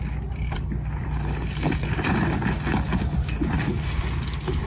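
Mountain bike and rider falling on a dirt track: a cluster of light knocks and rattles as the bike hits the ground, loudest about two to two and a half seconds in.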